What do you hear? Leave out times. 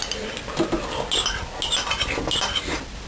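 Metal spoon clinking and scraping against a soup bowl: a string of short, irregular clinks.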